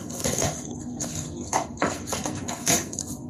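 Opening a cardboard shipping parcel by hand: irregular scratches and clicks as a pen tip cuts through the packing tape and paper is handled, with one sharper click about two and a half seconds in.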